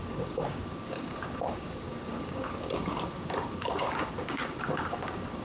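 A person drinking from a glass and swallowing: faint mouth and swallowing sounds, a scatter of small soft clicks over near silence.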